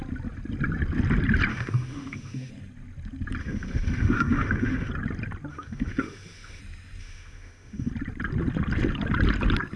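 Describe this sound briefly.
Scuba diver breathing through a regulator underwater.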